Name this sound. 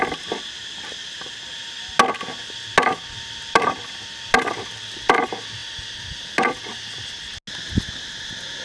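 cleaver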